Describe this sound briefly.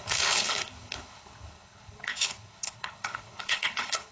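Handling noise of a small plastic pocket camcorder being picked up and turned over in the hands: scattered light clicks and taps.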